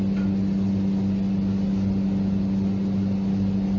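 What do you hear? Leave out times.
Steady low electrical hum with a stack of overtones, unchanging throughout, like a running kitchen appliance or fan motor. A few faint light clicks sit over it.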